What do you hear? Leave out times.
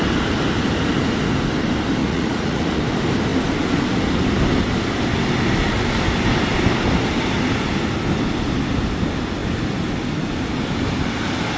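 An E.484 electric locomotive (Bombardier TRAXX) hauling a container freight train through a station at speed.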